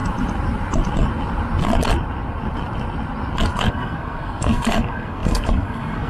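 Bicycle tyres knocking over cracks in an asphalt path. Three loud pairs of knocks come about one and a half, three and a half and four and a half seconds in, the two knocks of each pair a fraction of a second apart, as front and rear wheel cross the same crack. Fainter knocks fall between, over a steady rush of wind and tyre noise.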